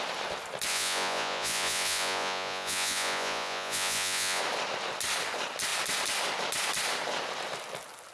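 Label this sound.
pistol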